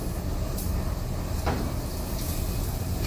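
A few faint knocks and scrapes from hands working the gas cylinder valve on a flash point tester, over a low steady hum.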